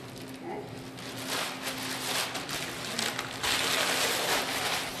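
Scrambled eggs and sausage sizzling in a skillet while a spatula stirs and scrapes the pan, with a louder noisy stretch a little past three and a half seconds in.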